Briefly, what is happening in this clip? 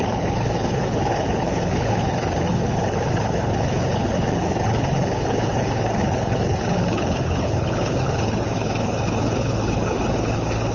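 Rescue helicopter hovering low overhead, its rotor and engine making a loud, steady drone with a low hum underneath.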